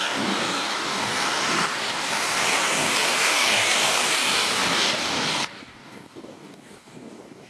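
Loud steady rushing hiss of a rainstorm on a wet street: wind, rain, and tyres spraying on the wet road. It drops suddenly to a quieter hiss about two-thirds of the way through.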